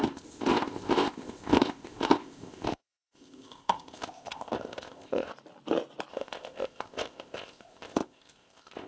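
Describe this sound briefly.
Close-up crunching as white chalk is bitten and chewed: loud, crisp crunches in an even rhythm.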